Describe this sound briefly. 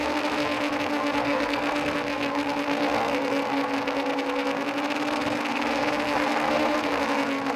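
FPV quadcopter's brushless motors and propellers running with a steady whine, heard through the drone's onboard camera. The pitch dips and rises slightly as the throttle changes.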